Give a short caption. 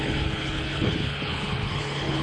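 Kubota skid steer loader's diesel engine running under load as it pushes snow along pavement with its bucket, driving away and growing a little fainter.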